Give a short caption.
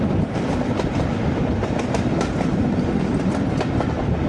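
English Electric Class 37 diesel locomotive 37109, its 12CSVT V12 engine working as it hauls the train, heard from a window of the carriages behind. The wheels clatter over the rail joints, with many short clicks.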